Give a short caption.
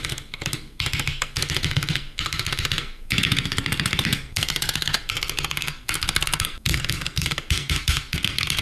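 Typing on a Drop ALT High Profile mechanical keyboard fitted with Holy Panda tactile switches.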